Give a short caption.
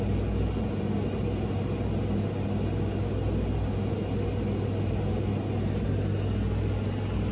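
A steady low hum with a constant noise floor, unchanging throughout, with a few faint light ticks.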